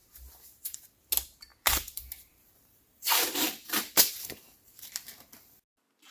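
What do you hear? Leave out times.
Painter's tape pulled off the roll and torn in short rips, with small clicks and rustles as it is pressed onto a metal axe head.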